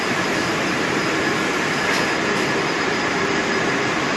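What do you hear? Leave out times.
Steady machine noise of a UV lacquer roller coating line running: roller coater, conveyor rollers and UV curing units together, an even whir with a few faint steady tones over it.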